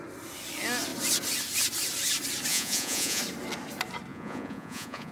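Long carbon fishing pole being shipped back hand over hand to bring in a hooked fish, the pole sections rubbing and hissing as they slide across the angler's hands and lap. A brief squeak about half a second in, and a few sharp clicks near the end.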